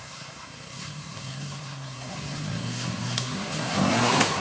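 Off-road 4x4's engine revving up under load on a steep dirt climb, its pitch and loudness rising to a peak about four seconds in, with a burst of noise at the peak, then cutting off suddenly near the end.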